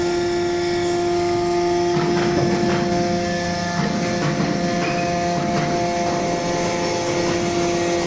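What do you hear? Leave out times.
Hydraulic metal-chip briquetting press running.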